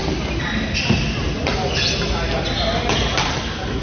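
Badminton rally: several sharp racket strikes on a shuttlecock at uneven intervals, with players' voices in the background.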